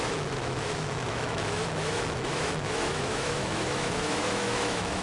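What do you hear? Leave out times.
Race car engine being driven hard on a dirt autocross course, its revs repeatedly climbing and falling as the driver accelerates and lifts through the turns, under a loud rush of noise.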